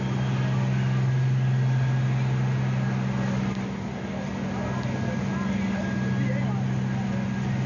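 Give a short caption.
Fire engines' diesel engines running steadily, a loud low drone, with people talking in the background.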